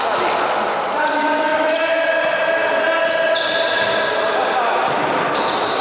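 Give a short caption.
Futsal players shouting and calling to each other in a sports hall, with the ball being kicked and bouncing on the hard court floor.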